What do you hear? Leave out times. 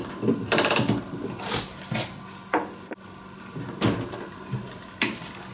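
Clockwork mechanism of a replica c.1800 optical cabinet being set going.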